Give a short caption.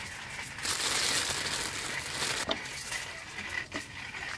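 Plastic bread bag crinkling and rustling as slices of bread are taken out and laid in a hot-sandwich maker, with scattered light clicks and taps of handling.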